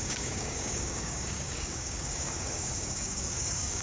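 Steady outdoor ambience: a high, even buzz of insects in the trees over a low rumble of road traffic and wind.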